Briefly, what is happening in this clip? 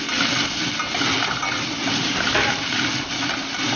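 Chopped onion sizzling in hot oil in a stainless steel pot, stirred and pushed around with a slotted spatula, with brief scraping strokes now and then.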